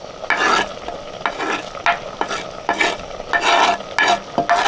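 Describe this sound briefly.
A ladle stirring raw papaya curry in a clay pot over a wood fire.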